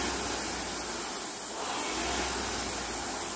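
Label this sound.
rowing machine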